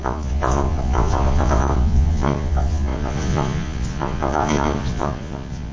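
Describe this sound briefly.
A hand mixing a wet masala paste in a glass bowl: fingers squishing through the paste and scraping against the glass in short, irregular strokes.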